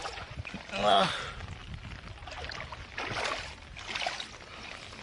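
Water sloshing and splashing around a gill net being checked in shallow muddy floodwater, with a brief man's voice about a second in.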